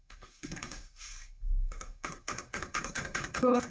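Typing on a computer keyboard: scattered key clicks at first, then a fast run of clicks in the second half as a timestamp is entered. A brief voice comes in near the end.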